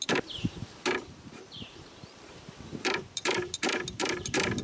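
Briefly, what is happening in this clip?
Claw hammer driving nails into the wooden frame of a transitional beehive.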